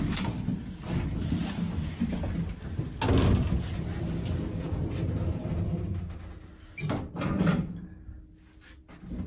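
Passenger lift's automatic sliding doors running shut over a steady mechanical hum and meeting with a thud about three and a half seconds in. Two shorter knocks follow a few seconds later.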